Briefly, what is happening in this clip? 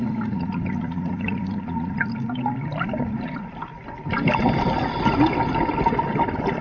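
Scuba diver breathing through a regulator underwater.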